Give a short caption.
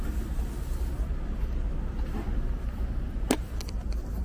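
City street ambience: a steady low rumble of road traffic.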